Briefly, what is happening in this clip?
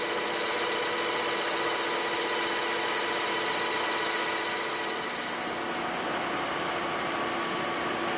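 1969 Lucas 441B-72 table-type horizontal boring mill running under power, giving a steady machine whine made of several held tones as its table traverses. The tones shift in pitch a few times along the way.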